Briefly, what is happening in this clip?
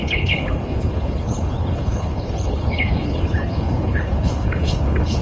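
Several songbirds singing in a spring morning chorus: varied chirps, whistled phrases and rapid trills, one after another, over a steady low background rumble.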